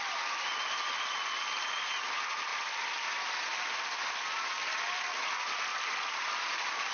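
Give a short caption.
Large audience applauding steadily, with shouts and cheers mixed in over the clapping.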